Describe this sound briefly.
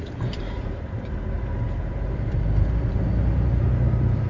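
Truck's diesel engine and road noise heard from inside the cab while driving.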